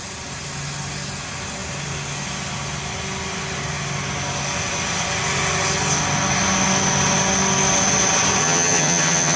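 A locomotive-hauled train of hopper wagons approaching and growing steadily louder: a steady low engine drone with rail and wheel noise, and a thin high whine that strengthens near the end as the wagons come alongside.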